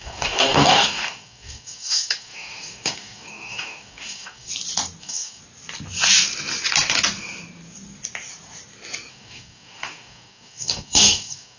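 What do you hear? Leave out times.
Diamond painting by hand: resin drills rattling in a plastic tray and the clear plastic cover film rustling, in short bursts with pauses between.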